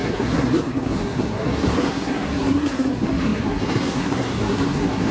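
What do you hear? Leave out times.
Double-stack intermodal freight cars rolling past close by: a steady, loud rumble of steel wheels on rail with clickety-clack over the rail joints.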